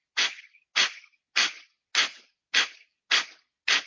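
Breath of Fire yoga breathing: a steady run of sharp, forceful exhales through the nose, driven by the lower abdomen, about seven short hissing puffs at a little under two a second. The inhales between them come in passively and are not heard.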